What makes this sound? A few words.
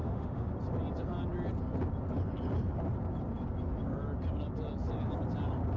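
car interior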